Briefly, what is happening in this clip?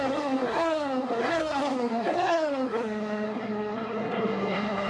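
Several endurance race cars (WEC prototypes) passing in a group, their engines loud and dropping in pitch in quick repeated steps as they shift down, one car after another.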